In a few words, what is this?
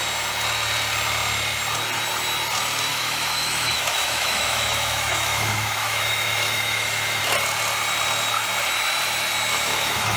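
reciprocating saw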